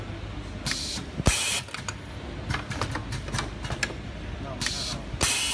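Automatic Type-C USB cable soldering machine running: a steady machine hum with frequent small mechanical clicks. Twice, about four seconds apart, comes a pair of short, loud compressed-air hisses from its pneumatic cylinders and valves.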